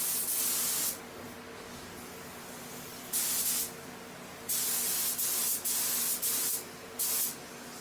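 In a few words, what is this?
spray paint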